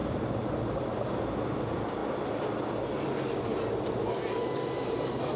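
Fishing vessel's engines and deck machinery running with a steady, dense rumble. Thin high squeals and whines come in about two-thirds of the way through.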